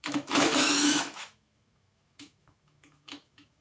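A quick, loud mechanical rattle lasting about a second, then a few light clicks and taps, from parts of a hybrid car battery pack being worked on by hand.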